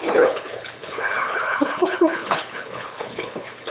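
English Bulldog snuffling and breathing noisily at his emptied food bowl, with a few short, pitched whimpers about two seconds in.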